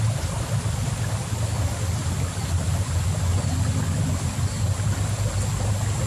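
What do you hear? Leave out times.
Steady rushing of water in a small, fast-flowing irrigation ditch, with a low rumble underneath.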